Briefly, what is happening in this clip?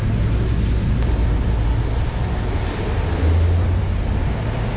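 Car driving at highway speed: a steady low rumble of engine and road noise.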